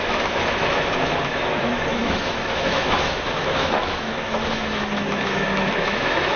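Cabin sound of a Scania K280UB city bus under way: its rear-mounted 9.3-litre inline five-cylinder turbo diesel running through a ZF Ecomat six-speed automatic, with road rumble. Two sharp knocks from the body come about two and a half and three and a half seconds in.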